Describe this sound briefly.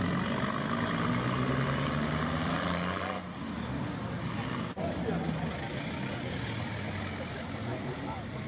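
Modified cars' engines revving and pulling away one after another, their pitch rising and falling. The sound cuts off abruptly between short clips several times.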